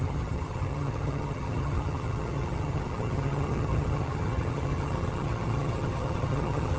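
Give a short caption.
Yamaha YZF-R6S sport bike's inline-four engine running at steady cruising revs, under heavy wind rumble on the microphone.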